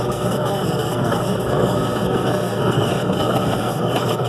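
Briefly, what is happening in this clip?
Flex pad sander running steadily as a pine bowl is held against its abrasive disc.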